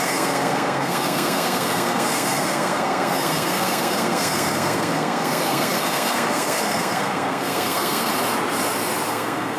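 Air-resistance rowing machine's caged fan flywheel whirring under steady rowing, the whoosh surging and easing in a regular rhythm about once a second.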